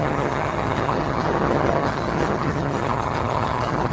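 Small four-stroke motorcycle engine running steadily while riding, heard under a continuous rush of wind and road noise.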